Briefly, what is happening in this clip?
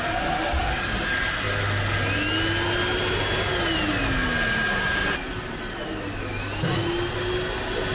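Wall-mounted Starmix hair dryer blowing air steadily.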